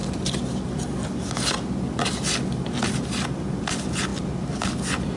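Baseball trading cards being flipped through by hand, one slid behind another: faint, irregular soft swishes and ticks.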